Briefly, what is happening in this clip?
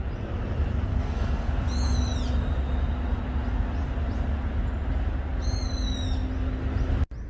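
Outdoor ambience: a steady low rumble of wind or distant traffic.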